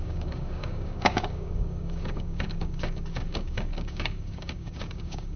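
Cats rummaging and feeding inside a paper bag: irregular small clicks, ticks and crinkles, with one louder click about one and a half seconds in, over a steady low hum.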